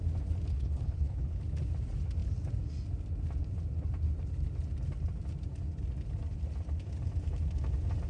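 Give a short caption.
Car driving on a snow-covered road, heard from inside the cabin: a steady low rumble of engine and tyres, with scattered faint ticks.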